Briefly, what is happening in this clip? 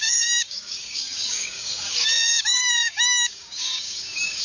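A flock of free-flying lories and lorikeets calling.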